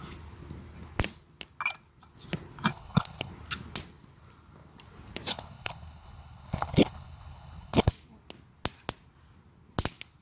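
Irregular sharp clicks and knocks from handling a knife and a raw potato, ending with the knife starting to peel it; a few louder cracks stand out, the loudest a little after seven and a half seconds in.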